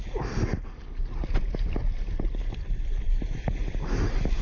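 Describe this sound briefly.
Sea water splashing and rushing right around the surfer in the waves, in several surges, with many sharp water taps and a heavy low rumble of water and wind on the microphone.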